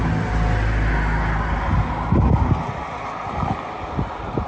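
An engine running steadily, which cuts off about two seconds in. A few knocks follow, then wind noise on the microphone.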